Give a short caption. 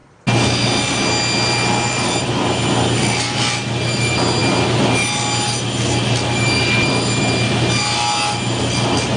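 Homemade table saw running, with a steady hum and a high whine, its blade cutting through small pieces of wood a few times along the way.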